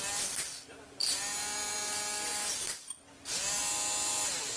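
A toy robot arm's small geared DC motors whirring in three runs of a second or more. Each run rises in pitch as it starts and drops as it stops, with sharp clicks between runs and a gear-rattling whine.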